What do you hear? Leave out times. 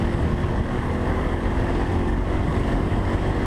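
Go-kart engine running at racing speed, its pitch rising and falling again and again as the kart accelerates out of corners and eases off into them, over a steady low rumble of wind and vibration on the onboard camera.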